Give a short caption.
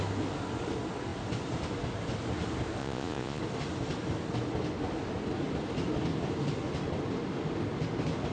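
EMD WDP-class diesel locomotive's engine pulling hard up a gradient.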